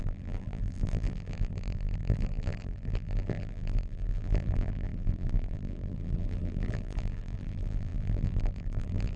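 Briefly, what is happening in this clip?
Mountain-bike ride down a rocky dirt trail on a 2016 Specialized Enduro Expert Carbon: wind rumbling over the GoPro's microphone, with tyres rolling over dirt and rocks and the bike clattering and clicking over bumps.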